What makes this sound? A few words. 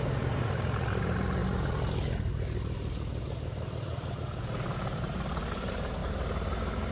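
diesel train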